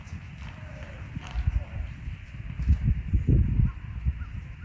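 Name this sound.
horse hooves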